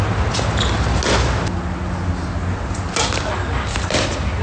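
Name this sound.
tennis ball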